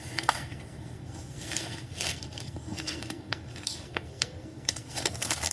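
A small plastic packet being picked open and handled, with scattered light crinkles and clicks as small nail charms are tipped out into a hand, over a low steady hum.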